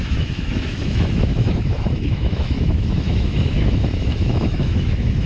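Mountain bike ridden fast down a dry dirt trail: steady wind buffeting the microphone over a low rumble of tyres on hardpacked dirt, with frequent small knocks and rattles from the bike over bumps.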